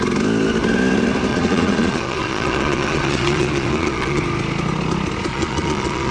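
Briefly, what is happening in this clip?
Yamaha WR450F dirt bike's single-cylinder four-stroke engine running under a trail rider, its revs rising and falling continually.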